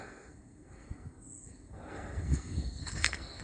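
Footsteps of a person walking outdoors on a paved path, with light handling noise. Soft thumps and a few sharp clicks come in the second half.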